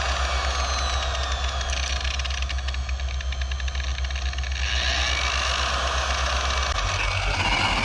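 Electric variable-speed buffer with a cutting pad running against a plastic headlight lens: a steady motor hum with a high whine that glides down early on. About six and a half seconds in, the motor's tone changes.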